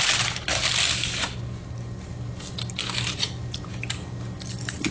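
Close-up chewing and crunching of fried pork rinds (chicharrones): loud crunches for about the first second and a half, then softer chewing with scattered small crackles.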